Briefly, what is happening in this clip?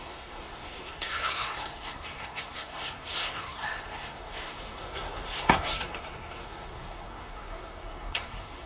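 A spatula scrapes and taps irregularly against a cast iron frying pan as a pancake fries.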